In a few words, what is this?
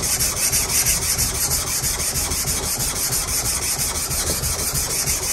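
sharpening plate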